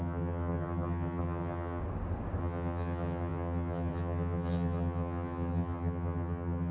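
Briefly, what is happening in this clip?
A car driving along a road: steady low rumble of engine and tyres on the road surface.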